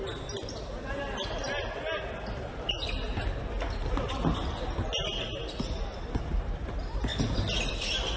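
A basketball bouncing on a hardwood court as it is dribbled in live play, with a couple of sharper thumps about two and a half and four seconds in. Players' and bench voices call out in the large hall.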